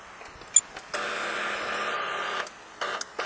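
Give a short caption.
Precision Matthews PM-727 milling machine drilling a hole in a steel block, its spindle giving a steady whine.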